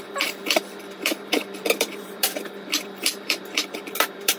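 Kitchen knife chopping broccoli on a wooden cutting board: about a dozen sharp knocks, two to three a second, unevenly spaced.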